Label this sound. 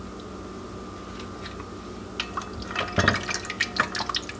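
ice water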